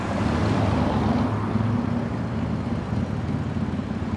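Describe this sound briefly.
Low-floor trams running on street track amid road traffic.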